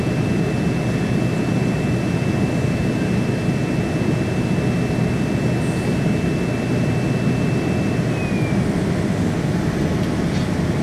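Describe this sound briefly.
Steady cabin noise inside a Boeing 787-9 descending to land: a deep airflow and engine rush from its Rolls-Royce Trent 1000 turbofans.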